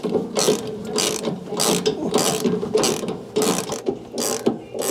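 Ratchet wrench clicking in repeated strokes, about two or three a second, as puller bolts are tightened to draw a washer's trunnion off its shaft.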